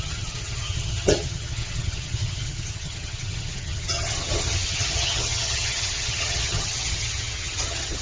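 Vegetables sizzling as they fry in a metal wok, with a single knock about a second in. The sizzle grows louder and brighter about three and a half seconds in.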